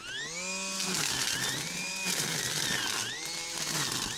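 Makita DUR187LZ 18V brushless line trimmer running flat out on its high-speed setting: its whine rises over the first second as the head spins up, then holds. The line slashes through weeds with crackling swishes, and the pitch dips briefly about three seconds in as the head bites into thick growth, then recovers.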